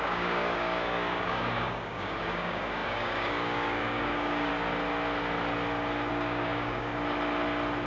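Steady low mechanical hum made of several held tones, with a faint hiss: the room's background noise.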